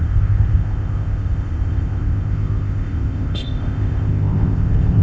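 Road traffic: motor vehicle engines running steadily close by, with a brief high-pitched chirp about three and a half seconds in.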